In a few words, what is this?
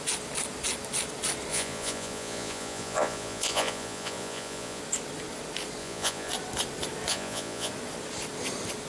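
metal parts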